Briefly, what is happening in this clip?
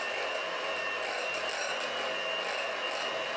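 Electric hand mixer running at low speed, a steady motor whine with the beaters scraping and knocking against a glass bowl as they beat cream cheese and icing sugar.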